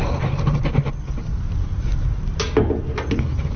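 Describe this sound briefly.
Cordless impact wrench hammering on the nut of a muffler band clamp as it is tightened.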